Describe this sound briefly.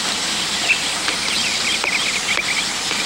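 Woodland outdoor ambience: a steady background hiss with a few short high bird chirps and scattered sharp clicks.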